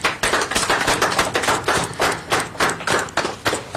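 A small group of people applauding with hand claps, the clapping thinning out near the end.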